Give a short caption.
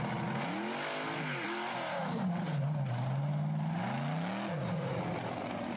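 Mega mud truck's engine revving, its pitch climbing and falling again and again as it pulls across the dirt.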